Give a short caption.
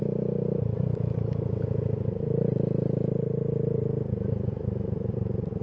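Motorcycle engine running under way, heard from the rider's seat, its revs dipping and picking up a few times.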